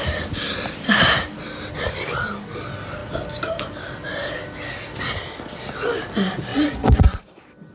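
A person breathing hard and gasping while climbing stairs, roughly one breath a second, with rustling from the phone being handled. Near the end there is a loud double bump, then the sound cuts off.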